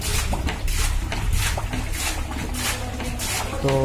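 Muddy water and sludge gushing out of the top of a borewell pipe in rhythmic spurts, about two a second, as the pipe is worked up and down by hand to sink it into the ground.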